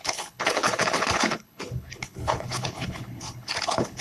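Cardboard parcel wrapping and packing tape rustling and crinkling as they are handled and a pencil box is worked out of them. A burst of crackling comes about half a second in and lasts about a second. Softer rustling follows, with one sharper click near the end.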